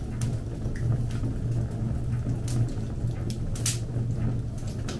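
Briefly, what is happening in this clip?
Fire crackling: irregular sharp pops and snaps over a low steady rumble.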